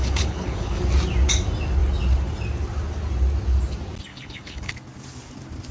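Wind buffeting the microphone as a low rumble that drops away about three and a half seconds in, with a few light clicks and some faint bird chirps.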